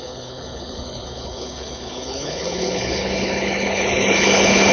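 An engine running steadily. About halfway through its pitch steps up and it grows louder and rougher.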